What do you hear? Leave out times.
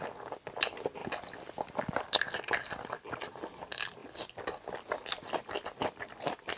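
A person chewing and biting crispy fried tangsuyuk (Korean sweet-and-sour pork) close to the microphone: a continuous, irregular run of crunches.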